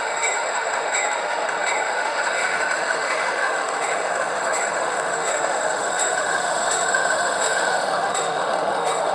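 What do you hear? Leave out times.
ESU LokSound sound decoder in an HO-scale Athearn Genesis GP15-1 playing diesel locomotive sounds through its small speaker.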